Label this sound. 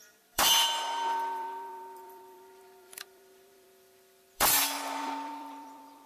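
handgun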